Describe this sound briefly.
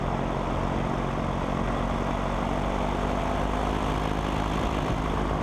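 Paramotor engine and propeller running steadily in flight, a loud, continuous engine drone.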